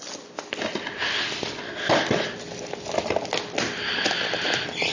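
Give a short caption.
Cellophane shrink wrap being peeled and crinkled off a DVD case.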